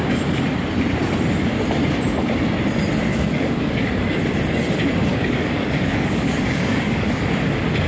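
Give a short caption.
Union Pacific manifest freight train's auto rack cars rolling past close by: the steady noise of steel wheels on the rails, with brief faint high squeaks now and then.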